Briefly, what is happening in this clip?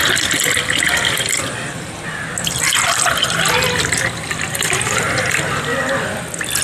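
Thin spiced buttermilk (neer mor) poured from a bowl into glass tumblers, one glass after another. It comes in several separate pours with short pauses between them.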